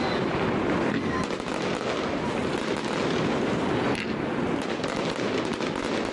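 Fireworks display: aerial shells bursting one after another in a continuous din of bangs and crackle, with a few sharper reports standing out.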